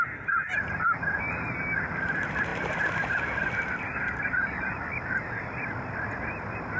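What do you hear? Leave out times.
A large flock of waterfowl calling together in a dense, continuous chorus of many overlapping calls.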